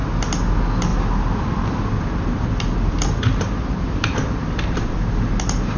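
Computer keyboard keys being pressed one at a time, about eight separate clicks at irregular intervals over a low steady hum.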